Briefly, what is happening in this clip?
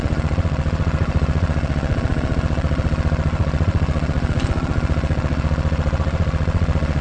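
Split-fire 2265 log splitter's gas engine running steadily.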